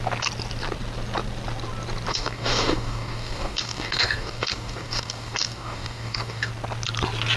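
Close-miked eating: a steel spoon clinks sharply against glass bowls about nine times, unevenly spaced, between soft chewing sounds.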